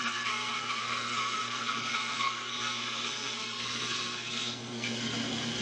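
Band saw running and cutting into the end of a wooden canoe seat frame, trimming it to an angle. The motor hum is steady, with the cutting noise over it and a brief lull about four and a half seconds in.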